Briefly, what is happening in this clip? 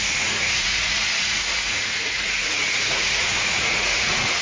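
Car-wash high-pressure spray wand blasting water onto a sprint car: a loud, steady hiss.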